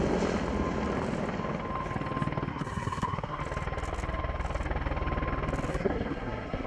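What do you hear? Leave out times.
Mil Mi-26 heavy-lift helicopter flying.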